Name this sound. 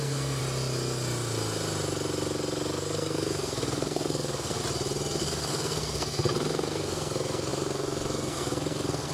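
ATV engine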